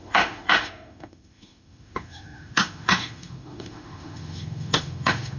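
Cleaver chopping a pangasius fish on a round wooden chopping block: nine sharp strikes, a pair near the start, another pair about three seconds in, then five in quick succession, about three a second, near the end.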